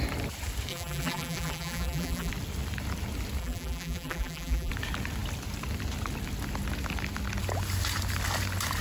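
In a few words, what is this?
footsteps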